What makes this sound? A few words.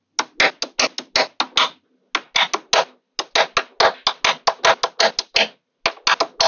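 magnetic balls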